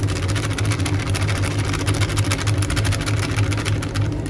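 A small motor running with a steady low hum, and a fast, dense rattle of fine clicks over it.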